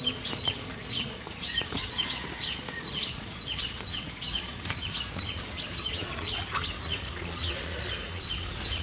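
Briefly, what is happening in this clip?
Garden ambience: a steady high-pitched insect drone.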